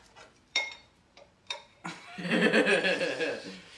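Metal clutch parts and tools clinking against the flywheel of a Datsun 260Z engine, with a short ringing clink about a second in and another shortly after. About two seconds in comes a louder, denser sound lasting about a second and a half, the loudest thing here.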